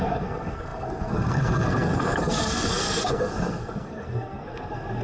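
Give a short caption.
Scuba diver breathing through a regulator underwater.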